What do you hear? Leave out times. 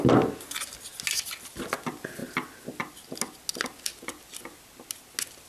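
Small hand tools working on a plastic telephone socket.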